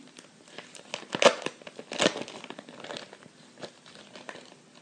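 Thin craft paper sheets crinkling and rustling as they are handled and pulled out, a string of irregular crackles with two louder ones about a second and a half and just over two seconds in.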